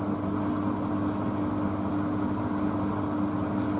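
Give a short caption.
Blomberg WNF9448 washing machine spinning its drum of bedding at a low 300 rpm in the first part of its final spin: a steady motor hum that holds one pitch.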